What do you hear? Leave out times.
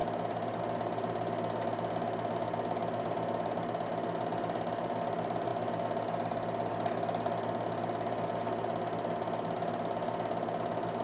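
Film projector running: a steady mechanical whir with constant tones from the motor and film transport, as a silent home movie is played.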